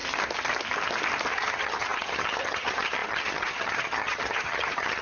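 Audience applauding steadily, starting suddenly as the reader is welcomed to the stage.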